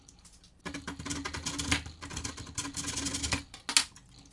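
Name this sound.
handsaw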